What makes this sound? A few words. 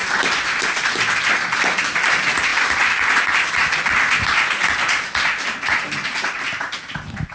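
applause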